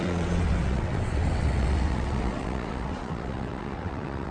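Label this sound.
traffic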